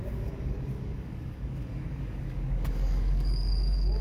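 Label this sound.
vehicle engine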